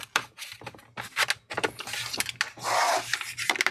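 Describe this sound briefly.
Plastic bottom cover of an Acer Predator Helios 16 gaming laptop being pressed down onto the chassis by hand: a rapid, irregular series of clicks and knocks as it seats.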